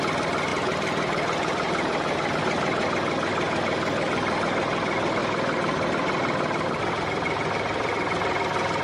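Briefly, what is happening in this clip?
Tractor engine running steadily at a constant pace.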